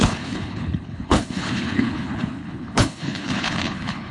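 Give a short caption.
Aerial fireworks shells bursting.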